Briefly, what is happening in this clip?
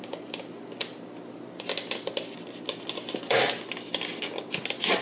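Handling of a plastic cup and thin coated wire: irregular small clicks, taps and crinkles.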